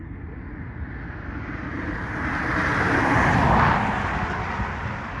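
A road vehicle passing by: a rushing noise that swells to its loudest about three and a half seconds in and then fades, over an uneven low rumble of wind on the microphone.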